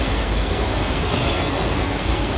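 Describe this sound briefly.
Freight train's autorack cars rolling past close by: a steady rumble and rattle of steel wheels on the rails.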